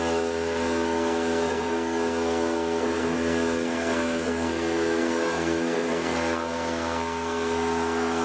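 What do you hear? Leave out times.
Kimla CNC machine cutting a gasket sheet with its oscillating knife: a steady, loud mechanical hum with several constant tones, unchanging as the knife traces the outline.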